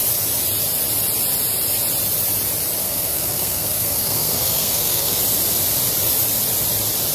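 Compressed-air paint spray gun hissing steadily as a full coat is sprayed on during a spot repair. The trigger is released about a second before the end and the hiss cuts off suddenly.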